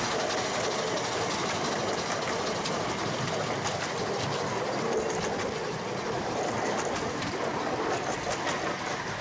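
Miniature-gauge steam train passing: a scale Darjeeling B-class 0-4-0 saddle-tank locomotive hauling open passenger carriages. The carriage wheels click and clatter over the rail joints as they roll by, easing off a little near the end.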